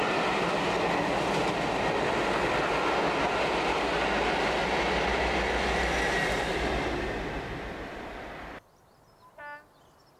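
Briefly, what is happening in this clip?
A Class 55 Deltic diesel locomotive passing at speed with a train of coaches.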